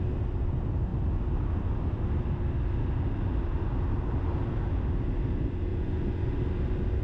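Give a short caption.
Car driving along a paved road: a steady low rumble of engine and tyres.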